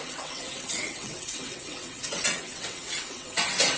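Muddy water splashing and sloshing around a bore pipe as hands work in the flooded pit, with a few sharper splashes about a second in, around two and a half seconds and near the end.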